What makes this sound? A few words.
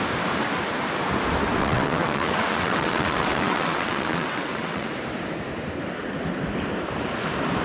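surf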